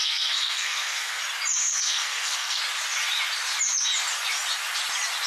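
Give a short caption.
Birds chirping, with bursts of short, high chirps and trills over a steady background hiss.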